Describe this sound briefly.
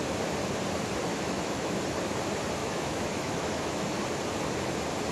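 Waterfall pouring into a plunge pool: a steady, even rush of falling water that does not change.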